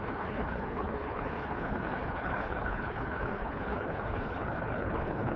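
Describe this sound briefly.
Airbus A380-861 jet engines (four Engine Alliance GP7200 turbofans) making a steady, loud rumble and rush as the airliner comes in on final approach, touches down and rolls out along the runway.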